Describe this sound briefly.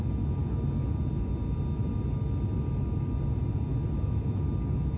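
Cabin noise inside an ATR 72-500 turboprop airliner descending on approach: the engines and propellers give a steady, loud low drone with two steady high tones above it.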